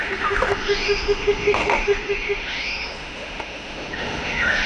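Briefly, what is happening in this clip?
Birds chirping faintly in short, curving calls.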